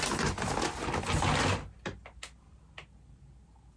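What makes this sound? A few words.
paper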